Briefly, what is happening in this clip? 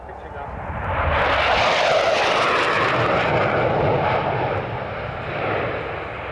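Blackburn Buccaneer's twin Rolls-Royce Spey turbofans in a flypast.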